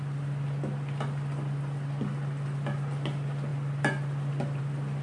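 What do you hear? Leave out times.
Wooden spoon stirring chunky vegetables and squid in a coconut-milk sauce in a metal pan, with scattered light knocks of the spoon against the pan.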